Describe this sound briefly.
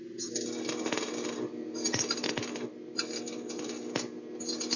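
Stick (arc) welding.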